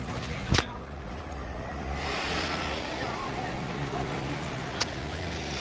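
Street traffic noise: a steady low engine hum with faint distant voices, and two sharp clicks, one about a second in and one near the end.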